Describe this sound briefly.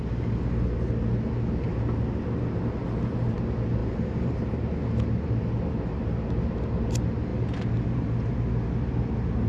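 Steady low mechanical hum of running machinery, even throughout.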